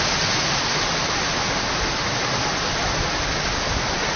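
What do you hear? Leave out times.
Steady rush of running, splashing water.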